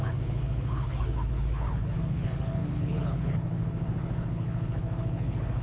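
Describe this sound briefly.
Speedboat engine running steadily at speed, a constant low drone, with water rushing along the hull.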